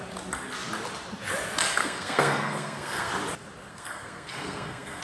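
Table tennis rally: a celluloid-type plastic ball clicking off paddles and table in a reverberant sports hall, with a louder burst and a raised voice around the middle.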